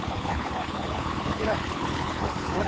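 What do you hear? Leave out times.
Steady motorcycle riding noise: engines running at road speed, with wind rushing over the microphone.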